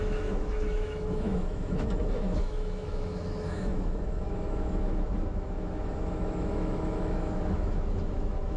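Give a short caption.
John Deere compact track loader's diesel engine running steadily under load, with the hydraulically driven Harley rake grinding through the dirt of the trail.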